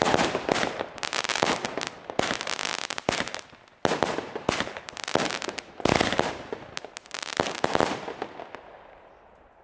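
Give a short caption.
Tropic Eagle 41 firework battery, a 25-shot cake, firing.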